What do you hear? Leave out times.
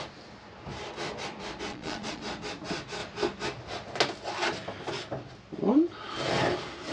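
A thin luan plywood panel being pried up off its staples with a flat tool: scraping and rubbing of metal against wood, with knocks.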